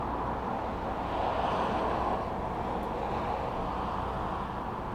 Goss - Grove, Boulder, CO, USA - Roadside Balcony
5 February 2013, 18:00